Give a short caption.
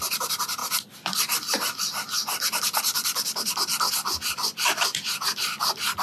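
A plastic eraser rubbing quickly back and forth over sketchbook paper in rapid short strokes, lifting the pencil under-drawing from beneath an ink drawing, with a couple of brief pauses.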